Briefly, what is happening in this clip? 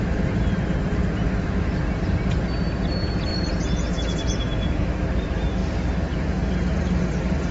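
Freight train's diesel locomotive idling with a steady low rumble.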